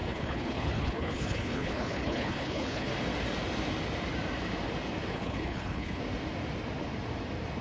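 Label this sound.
train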